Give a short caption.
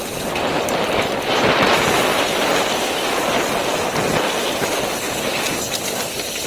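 Mountain bike, an NS Bikes Soda, riding fast down a dirt flow trail: tyres rolling on packed dirt, with occasional clicks and rattles from the bike. Wind buffets the microphone, and the rushing noise swells and eases as the speed changes.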